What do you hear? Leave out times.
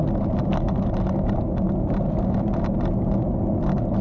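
Steady loud rumble of a bicycle ride: tyres rolling over the trail surface and wind on the microphone, with frequent small knocks and rattles.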